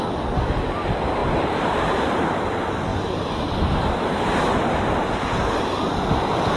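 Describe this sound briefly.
Small ocean waves breaking and washing up a sandy shore in a steady wash of surf, mixed with wind buffeting the microphone.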